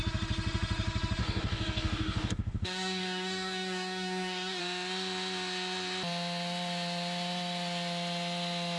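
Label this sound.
chainsaw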